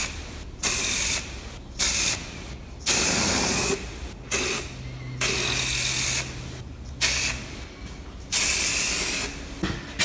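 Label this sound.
spray paint can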